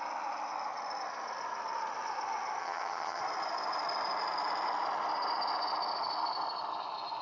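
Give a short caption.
Sound decoder's Class 40 diesel engine sound playing through the two 27mm speakers of a passing Bachmann Class 40 model. It is a steady engine drone topped by a high turbocharger whistle.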